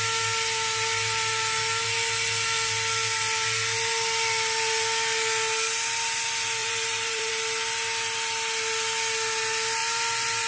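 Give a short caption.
Portable crankshaft grinding machine running steadily: a constant motor whine over a hiss and a low hum.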